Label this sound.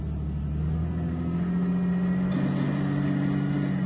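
forklift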